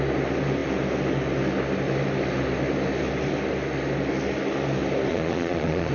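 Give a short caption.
Saab 340's twin General Electric CT7 turboprop engines running on a ground engine test: a loud, steady propeller drone with a constant low hum.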